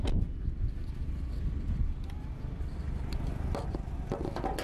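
Honda HR-V's four-cylinder engine idling through an aftermarket full-system exhaust, a steady low rumble. A single knock comes about a third of a second in, and a run of clicks and rattles near the end as the bonnet latch is released.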